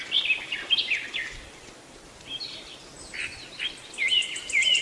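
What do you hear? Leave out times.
Many birds chirping and singing in woodland.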